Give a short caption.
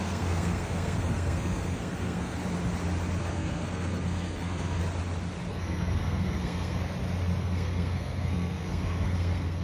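Motorboat engine running with a steady low drone, under a continuous rush of wind and water.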